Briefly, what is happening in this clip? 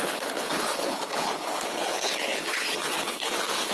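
White 260 latex modelling balloons rubbing against each other and the hands in a dense, irregular crinkle as a bubble is twisted and folded into the figure.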